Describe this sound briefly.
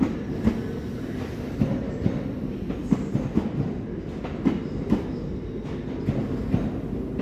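LNER Azuma train running past close by, a steady rumble from the wheels and running gear with frequent sharp clicks as the wheels cross rail joints and points. It slows as it comes in alongside the platform.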